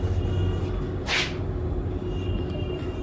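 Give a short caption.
Marker pen drawing lines on a whiteboard, with faint thin squeaks, over a steady low rumble.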